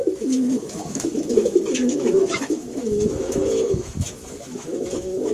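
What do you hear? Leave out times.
Moroncelo pigeons cooing in repeated bouts, the courtship cooing of a pair being mated.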